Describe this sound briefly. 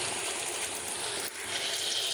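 Battered banana fritters deep-frying in a wok of hot oil.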